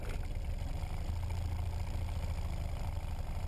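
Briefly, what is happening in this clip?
Motorcycle engine running steadily at low speed, heard close up from a camera mounted on the bike.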